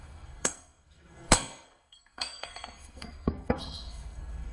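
Sharp metal knocks and clinks from steel pellet-mill roller parts and hand tools being worked during roller assembly: a knock under half a second in, a louder one about a second later, a quick run of ringing clinks, then two fast knocks.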